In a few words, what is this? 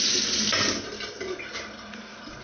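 water tap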